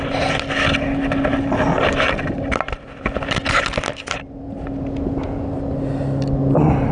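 Rattling, scraping and knocking of a landing net and gear in a kayak cockpit as a freshly landed striped bass is handled, over a steady low hum. The clatter fades about four seconds in.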